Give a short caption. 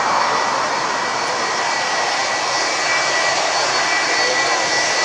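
Boeing 757 airliner taxiing, its two jet engines at idle: a steady rushing whine with thin high tones held throughout.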